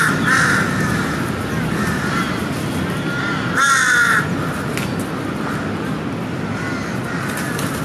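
Crows cawing: a loud burst of harsh caws right at the start and another about three and a half seconds in, with fainter caws in between. A steady low hum runs underneath.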